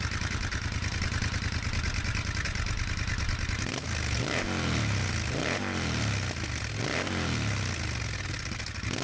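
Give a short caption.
Triumph Thruxton 1200 parallel-twin engine running through a TEC Dueller 2-2 big-bore exhaust with the 6-hole quiet baffles fitted. It idles and is revved in short throttle blips, several times, each rising and falling back to idle.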